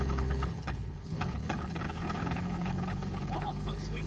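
A Honda D15 four-cylinder engine running, heard from inside the car's cabin. About a second in, its deep steady drone drops away, then the engine note climbs slowly as the car pulls. It is skipping and has no power, a fault the owners put down to a bad wiring harness.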